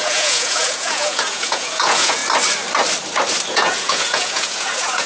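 Egg fried rice sizzling in a wok while a steel ladle stirs and scrapes it, the ladle knocking sharply against the wok about twice a second in an uneven rhythm.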